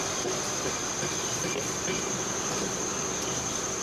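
Steady high-pitched insect chorus, like crickets, with a few faint clicks as the sewer camera head is moved about in the grass.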